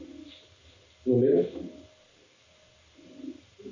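A man's low voice sounds briefly about a second in, a short murmured word, with faint scratchy marker strokes on a whiteboard around it.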